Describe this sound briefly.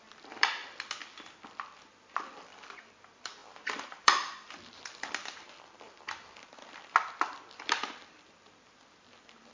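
Heavy leather boots stomping and grinding down on a toy Corvette, crushing it: a long run of irregular sharp crunches and knocks, often several close together.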